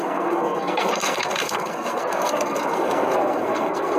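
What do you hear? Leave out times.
Indistinct voices over steady background noise.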